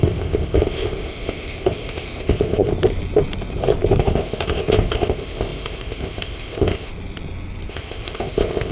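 Can of expanding spray foam being emptied, sputtering in irregular short pops, with cloth rubbing close against the microphone.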